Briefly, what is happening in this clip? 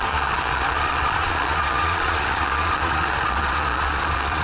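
Heavy earthmoving machinery's diesel engines running steadily, with a reversing alarm beeping repeatedly through much of it.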